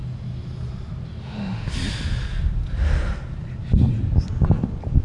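A man crying: two sharp, sniffling intakes of breath about one and a half and two and a half seconds in, then a sudden thump about three and a half seconds in followed by short, uneven sounds.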